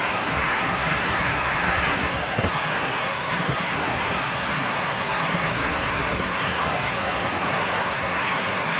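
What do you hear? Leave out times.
Steady engine-like hum over outdoor noise.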